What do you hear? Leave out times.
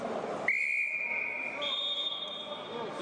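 Wrestling referee's whistle.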